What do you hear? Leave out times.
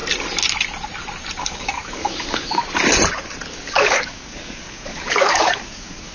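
Wading through a shallow muddy creek.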